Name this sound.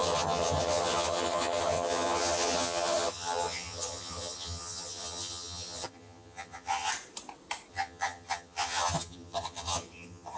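vegetable peeler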